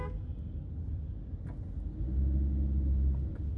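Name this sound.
road traffic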